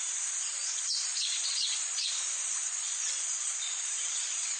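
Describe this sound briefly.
Nature-sound background: a steady high chirring of insects.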